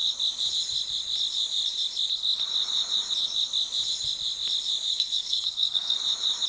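Crickets chirping loudly in a steady, fast-pulsing high trill.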